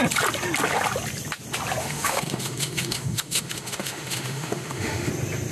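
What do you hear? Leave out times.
Shallow water sloshing and splashing, with scattered knocks and scrapes as a long knife digs into the mud among mangrove roots.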